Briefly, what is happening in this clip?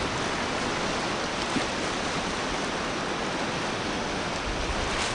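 Whitewater of a glacial river rushing and splashing close around a canoe running rapids.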